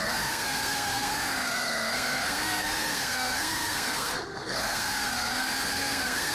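GEPRC CineLog35 FPV quadcopter's brushless motors and propellers whining loudly, the pitch wavering up and down constantly with the throttle. The sound drops briefly about two-thirds of the way through, then picks up again.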